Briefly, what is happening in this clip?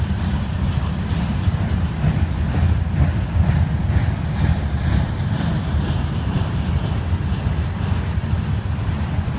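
Freight cars, open-top gondolas and coil steel cars, rolling past close by: a steady low rumble of steel wheels on the rails.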